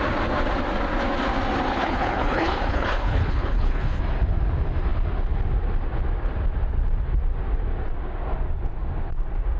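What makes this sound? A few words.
jet airliner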